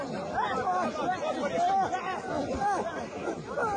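Several voices talking over one another in an indistinct chatter.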